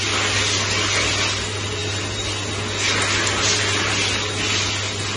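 Grooming scissors snipping a Welsh Terrier's cheek hair in a few soft cuts, over a steady hum and hiss of machine noise in the room.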